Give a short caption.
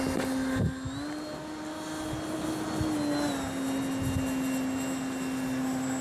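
Electric motor and propeller of a LiPo-powered RC plane running with a steady drone.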